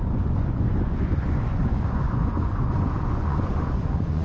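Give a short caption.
Steady noise of a car driving on the road: a low rumble of tyres and road with wind buffeting the microphone.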